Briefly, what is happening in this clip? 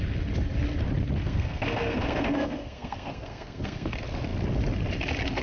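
Orbea Occam TR mountain bike ridden fast down a dirt forest singletrack: constant tyre rumble and wind buffeting on the microphone, broken by short knocks and rattles from the bike over the rough ground.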